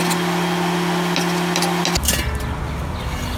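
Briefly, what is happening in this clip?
Outdoor grilling sounds.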